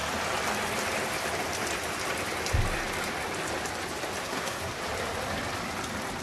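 Heavy rain pouring down onto a street and parked vehicles, a dense steady hiss. A dull bump about two and a half seconds in.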